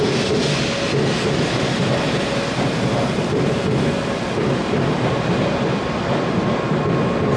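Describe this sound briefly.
Train wheels in a station.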